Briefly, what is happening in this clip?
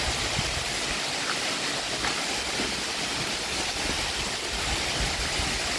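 Steady rushing hiss of a waterfall, water spilling down a tall rock cliff.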